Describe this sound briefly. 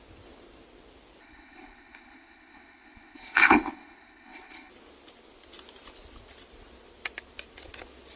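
A wooden longbow of about 45 to 48 pounds being shot at a target 6 meters away. Each shot is a single sharp crack.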